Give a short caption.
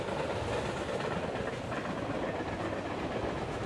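Double-stack intermodal container train passing: the steady rolling noise of the well cars' steel wheels on the rails, even and unbroken throughout.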